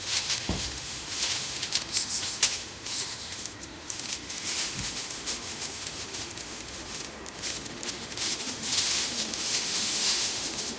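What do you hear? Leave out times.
Dry cat kibble being shaken out and scattering onto paving stones.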